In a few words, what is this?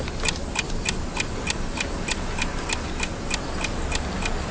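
clock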